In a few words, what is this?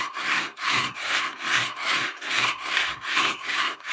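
crosscut saw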